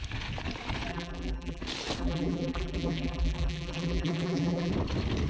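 Wind buffeting the helmet camera's microphone over the rumble and rattle of a mountain bike rolling fast down a dirt trail, with many small clicks and knocks from the bike; a brief louder hiss about one and a half seconds in.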